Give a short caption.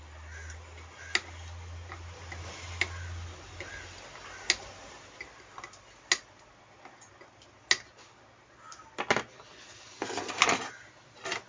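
Flush side cutters snipping component leads on a circuit board.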